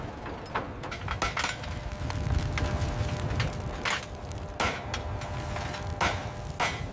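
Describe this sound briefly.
Blacksmiths' hand hammers striking hot iron on anvils.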